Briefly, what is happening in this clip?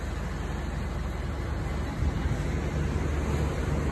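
Steady low drone of the boat's generator running below deck.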